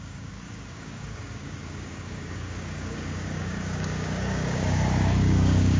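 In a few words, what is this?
vehicle engine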